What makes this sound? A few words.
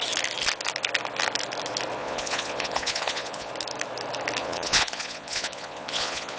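foil wrapper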